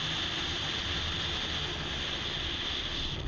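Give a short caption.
Dirt bike being ridden at speed.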